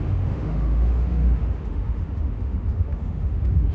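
City street background noise: a low, steady rumble with little else heard above it.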